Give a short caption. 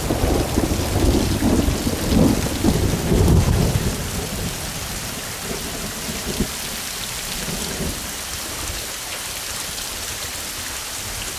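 Thunder rumbling over steady rain.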